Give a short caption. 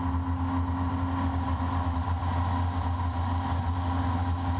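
A boat's engine running steadily under way at constant speed, a loud even drone with a strong low hum.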